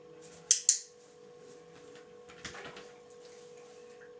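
A dog-training clicker clicks once about a second in: two sharp clicks in quick succession, press and release. A softer scuffle follows as the dog gets up from lying on the hard kitchen floor, over a steady faint hum.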